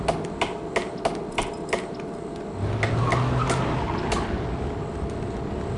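A cane tapping sharply, about three taps a second, then a few more scattered taps, over steady street background noise. A low hum comes in briefly in the middle.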